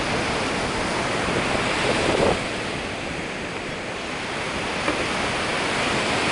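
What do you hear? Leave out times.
Wind-driven surf breaking on a sandy lake beach.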